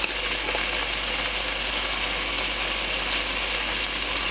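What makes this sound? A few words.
spoon stirring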